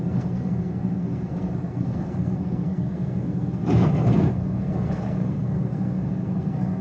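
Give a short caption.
Steady low engine and road drone inside a moving car's cabin, on wet roads.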